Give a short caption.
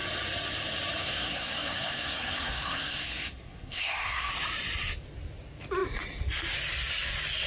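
Water spraying from a garden hose nozzle into empty aluminium soda cans, filling them.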